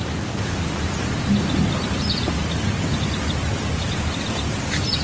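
Outdoor background noise, a steady low rumble, with a bird giving two short high chirps about two and a half seconds apart.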